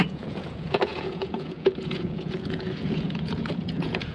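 Scattered clicks and knocks of a bait net and a plastic scoop being handled against a fiberglass boat deck, over a steady low hum.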